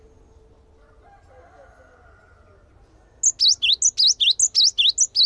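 Cinereous tit (gelatik batu) singing: a quick run of about a dozen sharp whistled notes in alternating high and low pairs. It starts a little over halfway through and lasts about two seconds.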